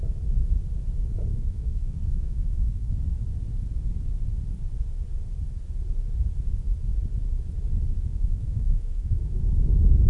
World Listening Day - Wind howling in chimney flue.